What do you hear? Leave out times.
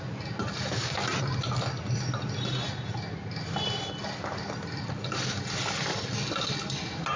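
Cut radish and carrot sticks being tossed and mixed by hand in a large steel tray, a rustling scrape, with sharp metallic clinks now and then as a steel colander knocks the tray's rim. A steady low hum runs underneath.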